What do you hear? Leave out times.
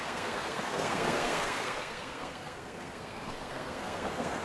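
Surf washing onto a sandy beach.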